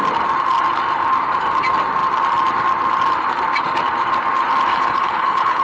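Steady mechanical whirr with a constant high hum, heard while riding a bicycle along a paved path. Two faint short high peeps come about two and four seconds in.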